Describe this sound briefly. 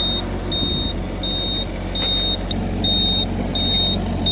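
Kubota mini excavator's diesel engine running steadily.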